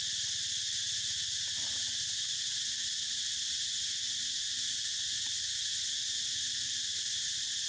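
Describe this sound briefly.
Loud, steady chorus of insects buzzing without a break.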